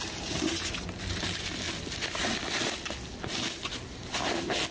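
Plastic bubble-wrap packaging rustling and crinkling irregularly as it is handled and pulled off a boxed kalimba.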